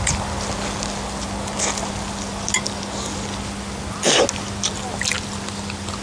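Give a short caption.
Scattered sharp clicks and light rustling over a faint steady low hum.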